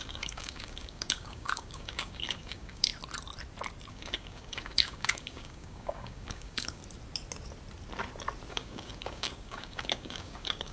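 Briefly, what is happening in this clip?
Close-miked chewing of creamy tortellini pasta with vegetables: many small wet mouth clicks and soft crunches throughout.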